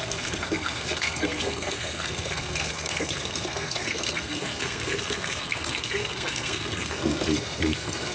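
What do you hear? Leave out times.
Steady running and splashing of water from an aquarium filter's return into the tank surface, with a few small sharp knocks over it.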